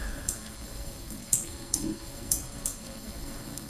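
Computer mouse clicking about half a dozen times, light, sharp clicks spaced irregularly, over a faint steady hum.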